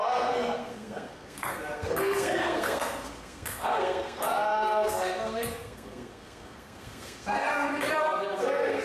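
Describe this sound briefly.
Table tennis ball clicking off the paddles and table during a rally, with people's voices talking and calling out around it.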